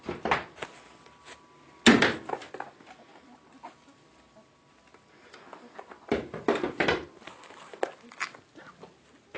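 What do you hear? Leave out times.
Chickens clucking as they peck at scratch feed.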